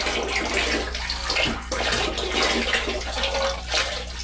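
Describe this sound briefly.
Liquid pottery glaze poured from a measuring cup over a platter, running and splashing without a break.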